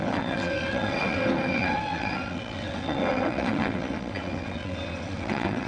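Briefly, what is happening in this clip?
Diesel-powered heavy machinery, a crawler crane and an excavator working riprap from a barge, running steadily with a constant low hum. Irregular clanks and knocks of rock and steel and a few brief squeaks sound over it.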